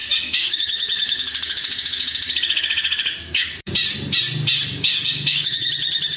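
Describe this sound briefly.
Caged long-tailed shrike singing long, loud runs of rapid, high chattering chirps, in the sparrow-like 'gereja' style.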